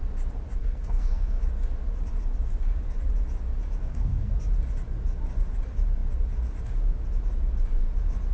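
Pen writing on paper: a run of faint, short scratching strokes as words are written by hand, over a steady low hum.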